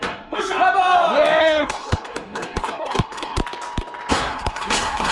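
Loud shouting and a yell as a barbell snatch is completed, then a run of sharp thuds and claps as the loaded barbell is dropped on the gym floor and onlookers clap.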